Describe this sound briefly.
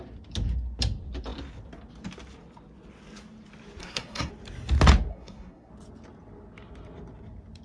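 Old wooden doors being handled: sharp clicks and wooden knocks.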